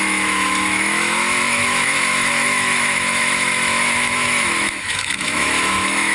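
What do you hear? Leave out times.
Desert off-road race truck's engine running hard at speed, heard from inside the cockpit, its pitch rising and falling with the throttle.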